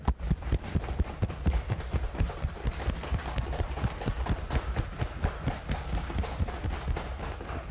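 Cupped hands slapping the center of the chest in a fast, steady run of pats, several a second: the cupping self-massage of a qigong set.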